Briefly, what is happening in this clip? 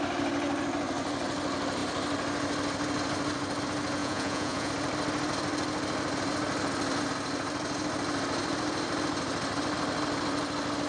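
Power tiller's single-cylinder diesel engine running steadily under load, driving a mounted rice milling machine that is hulling paddy.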